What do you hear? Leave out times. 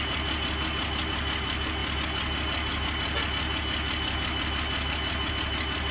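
Heavy diesel engine idling steadily: a low, even drone that holds the same pitch and level throughout.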